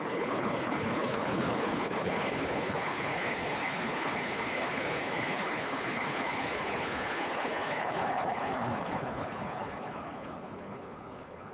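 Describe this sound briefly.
E7 series Shinkansen running through the station at speed without stopping: a loud rushing noise of wheels and air.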